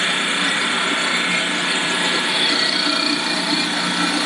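Puffed-cereal extrusion production line running: steady, loud machine noise with a continuous whine and hum from the running machinery.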